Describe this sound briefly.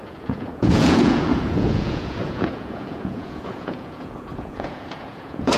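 Fireworks and firecrackers exploding: about a dozen sharp bangs at irregular spacing, each trailing off in a long echo.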